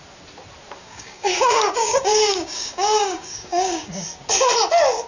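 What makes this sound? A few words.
baby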